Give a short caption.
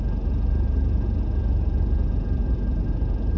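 Steady low rumble of a motor vehicle on the road.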